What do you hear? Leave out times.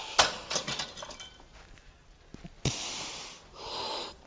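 Weight stack of a cable lat pulldown machine clinking and clanking as its steel plates lift and set back down during reps. There are several sharp metallic knocks.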